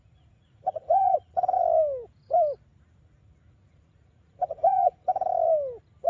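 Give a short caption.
Spotted dove cooing.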